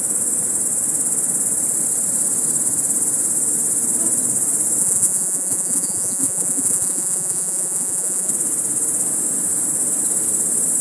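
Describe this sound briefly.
Dense chorus of cicadas.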